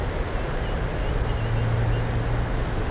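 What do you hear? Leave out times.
Steady rushing noise of fast, choppy river water and wind outdoors.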